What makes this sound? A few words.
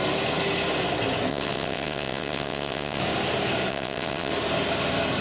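loader engine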